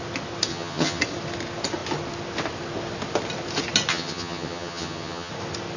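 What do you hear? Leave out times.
Scattered light clicks and rustles of a power cable and its plastic connector being handled and plugged in, over a steady hum.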